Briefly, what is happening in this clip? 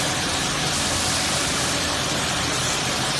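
Door hinge polishing machine running steadily, its polishing wheels working on steel hinges with a loud, even rushing noise and a faint machine hum, with a couple of small knocks.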